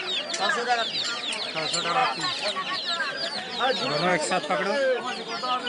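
A crowd of chicks peeping without a break: a dense run of short, high cheeps, each sliding down in pitch.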